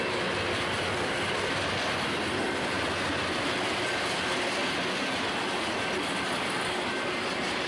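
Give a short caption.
Double-stack intermodal freight train passing: the steady, loud running noise of the well cars' steel wheels on the rails, with faint thin wheel squeals.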